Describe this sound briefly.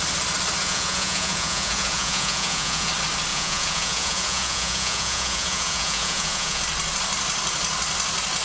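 Homemade steam motorcycle's steam engine running with a hiss, driving two electric generators.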